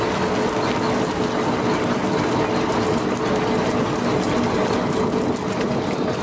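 A mass of small silvery fish pouring out of a net and flapping on the boat's deck, a dense rapid pattering clatter, over the steady hum of the boat's engine.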